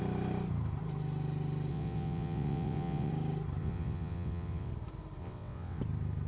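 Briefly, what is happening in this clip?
Motorcycle engine under way, its pitch climbing with the revs and dropping sharply at several gear changes.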